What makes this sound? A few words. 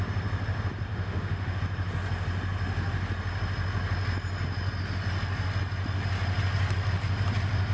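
diesel locomotive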